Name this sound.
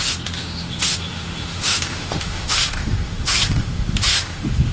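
spray can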